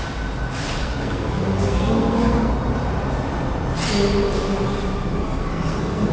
Mir, Belarus, entering the church
1 August 2015